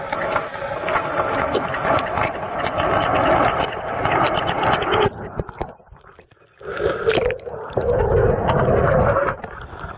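Muffled underwater noise picked up by a camera in a waterproof housing: a steady hum with many small clicks and knocks. The sound drops out about five and a half seconds in as the camera is hauled up and out of the water, then returns with a sharp knock and a rough noisy stretch as it comes up into the air.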